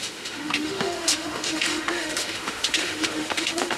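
Cross-country skier's poles planting and classic skis kicking on snow during an uphill climb: a run of short, irregular clicks and scrapes. A faint held tone sounds underneath from about a second in.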